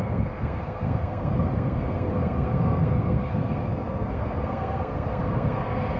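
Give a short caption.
Diesel passenger locomotive (an EMD FP7A) approaching with a low rumble.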